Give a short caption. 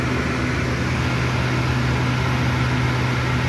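Twin turboprop engines and propellers of a King Air F90 running steadily in flight, heard from inside the cockpit as a loud, even hum with a deep steady tone.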